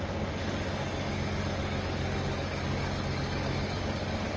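Tractor engine running steadily at an even speed, with no revving.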